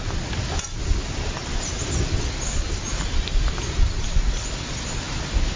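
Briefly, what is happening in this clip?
Wind on the microphone outdoors.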